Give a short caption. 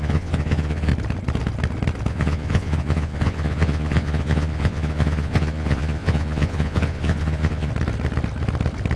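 Harley-Davidson Forty-Eight's air-cooled 1200 cc V-twin running through Vance & Hines exhausts, a steady rapid run of exhaust pulses with no rise or fall in revs.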